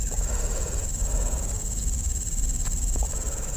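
Steady high-pitched insect chorus, a continuous buzzing drone from the riverside vegetation, with a couple of faint clicks about two and a half seconds in.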